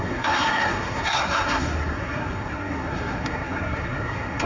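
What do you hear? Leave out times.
Spatula scraping against a frying pan and plate as bread omelette slices are lifted out.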